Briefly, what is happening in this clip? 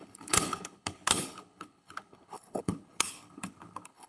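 Hard plastic router case cracking and snapping in a series of irregular sharp clicks as its shell is forced apart by hand, breaking past clips and security Torx screws that were never removed.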